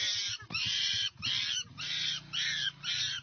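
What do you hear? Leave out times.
A young monkey screaming: about eight harsh, shrill shrieks in quick succession, with a motorcycle engine idling underneath.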